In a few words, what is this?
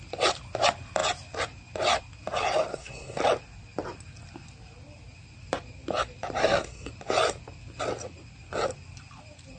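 chewing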